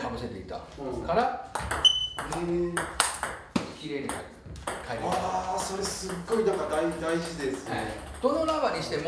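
Plastic table tennis balls clicking off paddles and the table in a quick run of sharp, ringing hits a couple of seconds in, with men's voices over the play.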